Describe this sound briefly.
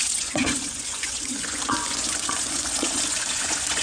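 Water trickling and splashing: rain falling on leaves, and water poured over a plucked goose in a large enamel basin.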